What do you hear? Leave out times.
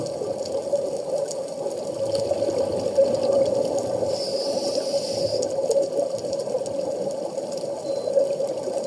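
Underwater sound picked up through a camera's waterproof housing: a steady muffled hum.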